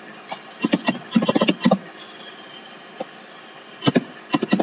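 Typing on a computer keyboard: two quick runs of keystrokes, about a second in and again near the end, with a pause and a single keystroke between.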